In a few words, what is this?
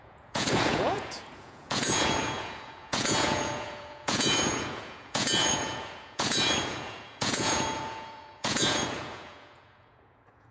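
gunshot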